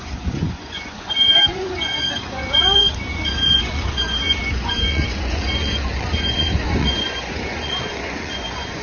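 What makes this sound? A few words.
reversing alarm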